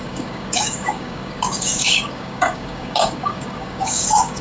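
Spatula scraping and stirring thick almond halwa paste in a steel kadai while it is roasted dry, in about five short scraping strokes roughly a second apart.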